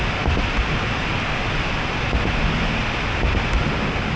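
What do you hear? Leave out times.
Computer mouse clicking now and then, about five faint sharp clicks spread unevenly over low room hiss.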